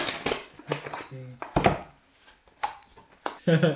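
Unpacking noises: a small blade scraping and cutting through the tape on a white foam box, with packing material rustling and light clicks, and one dull thump about two seconds in.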